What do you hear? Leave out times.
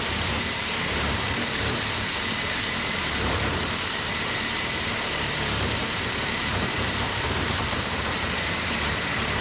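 Knocks and clatters of a copper radiator core being handled on a workbench.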